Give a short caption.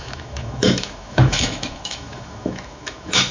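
K'nex plastic rods and connectors clicking as they are snapped together and set down on a wooden tabletop.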